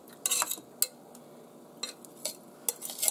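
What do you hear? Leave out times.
A metal slotted spatula scraping and clinking against a glass mixing bowl, many quick irregular taps and scrapes, as a thick egg-and-cheese mixture is scraped out of it.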